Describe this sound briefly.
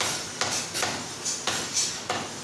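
Meat cleavers chopping mutton leg on thick wooden chopping blocks.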